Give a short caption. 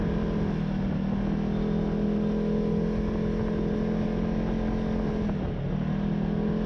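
Polaris RZR side-by-side engine running under way, heard from inside the cab, its pitch rising and falling with the throttle.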